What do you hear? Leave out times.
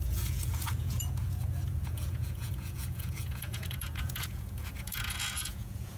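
Small steel camshaft bearing cap bolts clicking and clinking as they are turned out by hand and handled.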